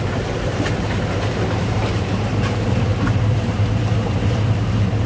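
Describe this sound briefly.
Towboat's engine running steadily under way, a constant low drone, with water rushing past the hulls of the two boats tied alongside and a few light knocks.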